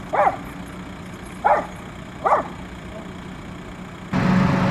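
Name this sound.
dog, freight train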